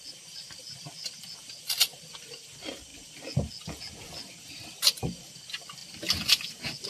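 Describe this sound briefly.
People eating with their hands close to the microphone: soft chewing and mouth smacks, with three louder sharp cracks spread through, the crunch of fried crackers.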